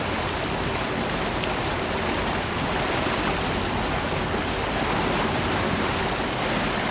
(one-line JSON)
{"title": "Faubourg Saint-Germain, Paris, France - Aurora - boat trip on the Seine", "date": "2014-08-17 12:30:00", "description": "Boat trip on the Seine, from the deck of the \"Aurora\".", "latitude": "48.85", "longitude": "2.28", "altitude": "30", "timezone": "Europe/Paris"}